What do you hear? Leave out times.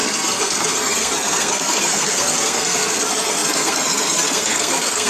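Sisma automatic gold chain-making machine running at high speed, making a fast, even mechanical clatter with a steady hum.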